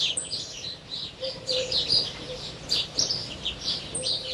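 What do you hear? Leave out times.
Many small birds chirping and twittering densely and without pause.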